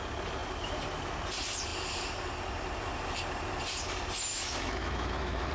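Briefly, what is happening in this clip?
Mercedes-Benz off-road trial truck's diesel engine working hard under load as the truck climbs a steep mud slope.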